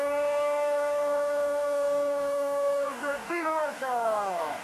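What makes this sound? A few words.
commentator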